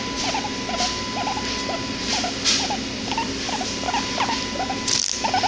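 Hairless guinea pig making a string of short, soft calls, about two or three a second, while being stroked. A brief loud rustle cuts in about four and a half seconds in.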